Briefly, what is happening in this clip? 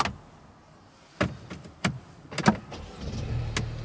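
A series of sharp clicks and knocks inside a car, like handling things in the cabin.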